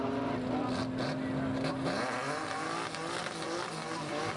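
Two drag-racing cars accelerating hard down the strip, their engines rising in pitch again and again as they shift up through the gears. A steady lower engine note fades out about two seconds in.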